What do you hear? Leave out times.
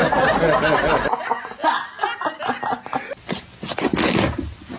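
Laughter.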